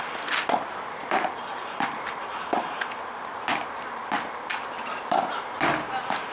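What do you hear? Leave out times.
Tennis ball rallied against a wall with a junior racket.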